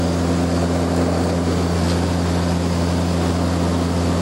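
Steady cabin drone of a turboprop airliner in flight: a low propeller hum with a few steady tones above it, over an even rush of air and engine noise.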